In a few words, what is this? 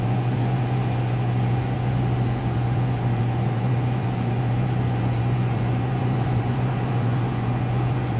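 hum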